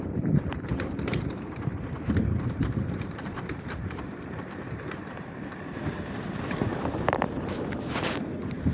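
Wind blowing across a phone's microphone, a steady low rumble, with scattered light clicks.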